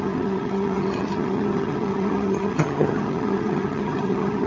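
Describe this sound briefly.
Wooden chopsticks and a metal fork tossing chunks of avocado and red pepper in a glass bowl, with a few light clinks against the glass, over a steady electric hum.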